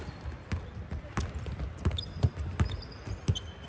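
Basketballs bouncing on a hardwood gym floor, a run of irregular thuds, with players' footfalls and a few short high sneaker squeaks in the second half.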